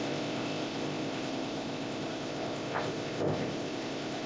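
A machine running steadily with a loud, even hum and hiss.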